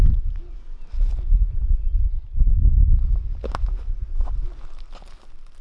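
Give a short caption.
Dry leaf litter rustling and crackling under hands and feet as morel mushrooms are picked from the forest floor, over a low rumble of wind or camera handling on the microphone.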